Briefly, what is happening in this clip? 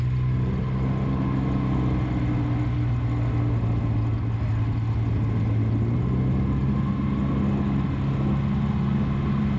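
Engine of an off-road side-by-side running steadily on a trail ride.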